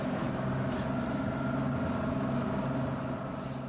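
Boat motor running steadily at an even pitch, fading out near the end.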